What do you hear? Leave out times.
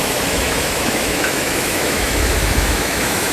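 Mountain stream running over rocks: a steady rush of flowing water.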